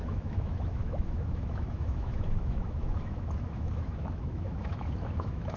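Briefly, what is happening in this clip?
Small wind-driven waves lapping and splashing at the water's edge.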